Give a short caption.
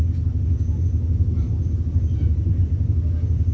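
Steady low rumble and hum of a diesel-hauled passenger train running, heard from inside the closed coach.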